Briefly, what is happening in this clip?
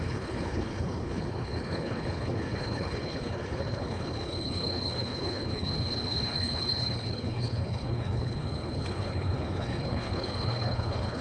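GO Transit bilevel commuter train running through the station, its cars rumbling under high-pitched metallic squealing.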